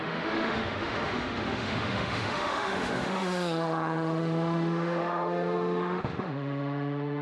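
Mitsubishi Lancer Evo 9 RS rally car's turbocharged four-cylinder engine running hard under full throttle. About three seconds in there is a brief hiss as the throttle comes off, and the note falls and then holds steady. A quick gear change about six seconds in drops it to a lower steady note.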